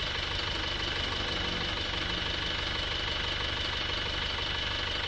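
Isuzu Panther's diesel engine idling steadily, heard at the exhaust tailpipe. The engine has just been rebuilt with new piston rings and runs healthy again.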